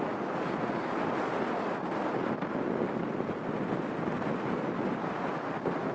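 Steady rushing noise of wind and water aboard a harbour cruise boat under way, with no separate events.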